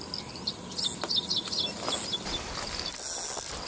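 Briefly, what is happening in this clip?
Outdoor pond-bank ambience of fast, high chirping trills from birds or insects.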